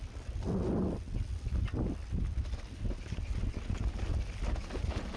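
Mountain bike descending a rooty dirt trail: the bike rattling and knocking over roots and bumps, tyres running over dirt and dry leaves, with wind rumbling on the helmet camera's microphone. A louder burst of noise comes about half a second in.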